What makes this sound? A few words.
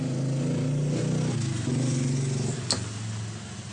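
vehicle engine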